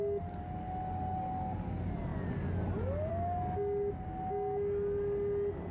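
Sirens of coast guard and police boats in a sea chase. One siren winds up in pitch and holds, three times over. A lower steady tone sounds in one short and two longer blasts. A steady engine and wind rumble runs beneath.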